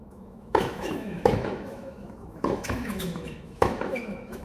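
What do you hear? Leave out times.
A tennis rally on a hard court.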